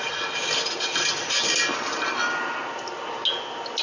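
Light metallic clinks and taps of a wire-mesh strainer knocking against the rim of a metal mixing bowl as it is handled and lifted: a small cluster of taps about a second in and a couple more near the end.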